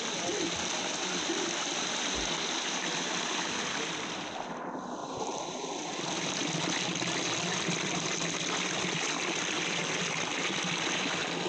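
Spring water trickling and splashing over a small limestone cascade into a pool, a steady rushing that grows louder about halfway through.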